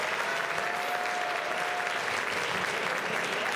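Audience applauding steadily, with a drawn-out call from the crowd rising above the clapping twice.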